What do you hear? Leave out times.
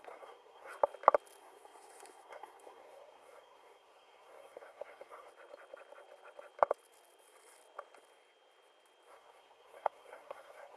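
Handling sounds of ironing fabric under a paper pressing sheet: scattered taps and clicks of the iron and hands on the work, with scratchy rustling of the paper sheet being slid, lifted and laid down, over a faint steady high tone.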